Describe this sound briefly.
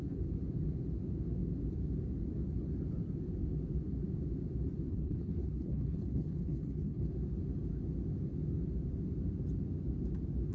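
Steady low rumble of engine and airflow noise inside the cabin of an Airbus A320neo with Pratt & Whitney PW1100G geared turbofans, on approach.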